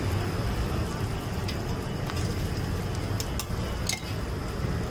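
Egg omelette batter sizzling on a flat iron griddle, with a few sharp clicks of a steel spoon against the plate as it is spread, over a steady rumble of street traffic.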